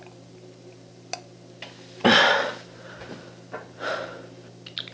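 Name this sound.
breathing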